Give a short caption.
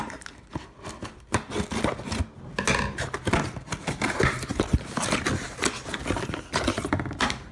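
Cardboard and paper packaging being cut with scissors, torn open and handled: irregular crinkling, tearing and rustling with occasional sharp knocks.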